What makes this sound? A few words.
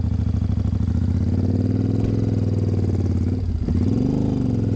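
motorcycle engine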